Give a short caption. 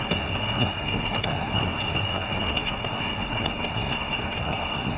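Steady insect chorus.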